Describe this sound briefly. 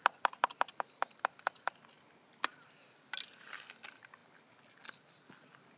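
Sharp wet clicks and crackles from hands squeezing pearls out of the flesh of a large freshwater mussel, over a steady high insect buzz.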